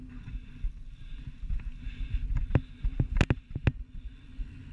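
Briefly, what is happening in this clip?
Riding noise picked up by a bike-carried GoPro while rolling over sand dunes on a fat bike: a steady low rumble of tyres and rushing air, with scattered sharp knocks and rattles as the bike and camera jolt.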